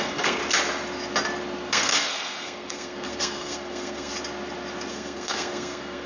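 Irregular metal clicks and clacks as a freshly welded thin steel panel is unclamped from locking pliers and handled, with a sharper clack about two seconds in. A steady faint hum sits underneath.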